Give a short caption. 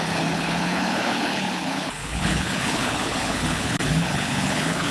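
Mercedes-Benz G500's V8 engine pulling through deep mud and water, its note rising and falling with repeated bursts of throttle.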